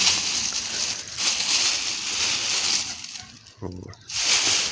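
Dried birch leaves rustling as a hand rummages through bunches of dried birch branches, easing off briefly about three and a half seconds in.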